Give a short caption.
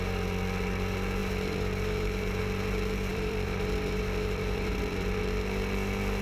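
KTM 690 Duke's single-cylinder engine running hard at high revs, heard from on the bike.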